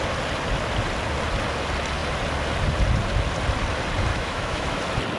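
Floodwater rushing steadily over a small dam and down a creek, with a deep rumble underneath that drops away just before the end.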